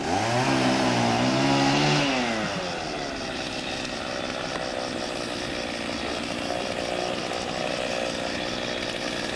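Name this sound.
chainsaw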